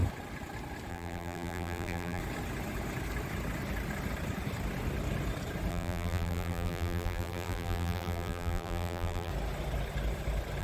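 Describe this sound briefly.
Scania R520 truck's diesel engine idling steadily.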